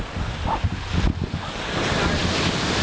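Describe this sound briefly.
Small waves breaking and washing up a sand beach, with wind buffeting the microphone.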